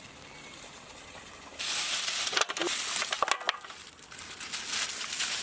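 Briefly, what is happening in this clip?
Raw mutton pieces being tipped from a plastic bag onto a steel tray.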